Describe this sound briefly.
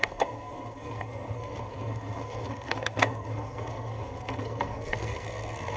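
Cyclocross bike being ridden over rough ground.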